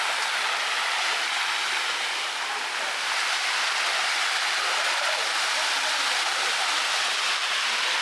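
Steady rush of running floodwater, growing a little louder about two and a half seconds in.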